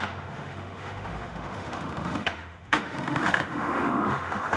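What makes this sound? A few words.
skateboard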